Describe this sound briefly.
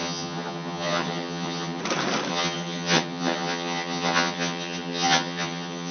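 Rustling and clicking of camping kit being handled and packed by hand: plastic bin liners and a nylon stuff sack.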